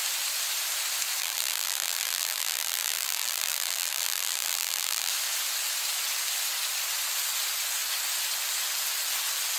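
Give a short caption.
Heavy rain falling onto a wet rock face: a steady, even hiss of falling water with no breaks.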